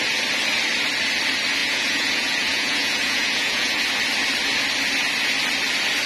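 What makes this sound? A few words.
band saw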